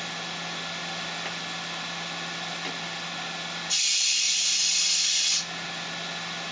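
CNC mill running with a steady hum while taper reaming a gas block pin hole. About three and a half seconds in, a compressed-air nozzle gives a loud hiss for under two seconds and cuts off sharply, blowing cutting oil down into the hole to keep the reamer from screeching.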